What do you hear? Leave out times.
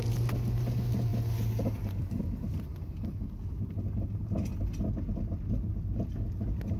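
Car interior noise while driving: a steady low rumble of road and engine, with faint scattered clicks and rattles.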